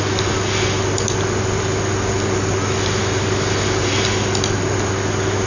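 A few computer mouse clicks: a quick pair about a second in and another just before the five-second mark, over a steady low hum.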